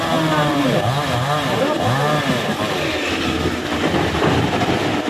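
Chainsaw cutting through a tree branch overhead, its engine pitch rising and falling again and again as it bites into the wood, with a sharp knock near the end.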